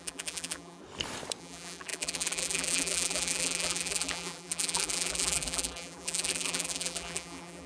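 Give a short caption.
Fishing reel being wound in on a hooked fish: faint, fast, fine clicking in several spells with short pauses between them.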